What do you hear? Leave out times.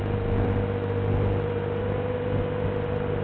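FPV quadcopter's motors and propellers whining, picked up by the FT48X video transmitter's built-in microphone, so the sound is thin and dull.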